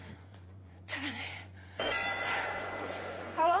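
A bell-like chime rings out about halfway through, several steady tones held for over a second and slowly fading: a timer signal marking the end of a workout round. Before it comes a short breathy exhalation.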